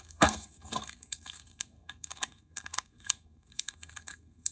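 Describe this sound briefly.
Small plastic sachet crinkling and crackling as it is handled and opened by hand.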